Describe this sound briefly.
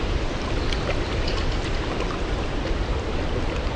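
Outdoor ambience: a steady, even rushing like running water, with a few faint, short high chirps here and there.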